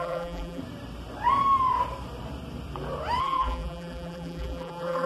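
Five-month-old kitten meowing four times, about two seconds apart, each call rising then falling in pitch; the last is fainter.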